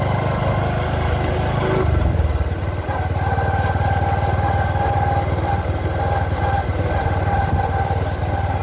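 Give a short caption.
A motorcycle engine running steadily at low road speed, with wind rumbling on the microphone.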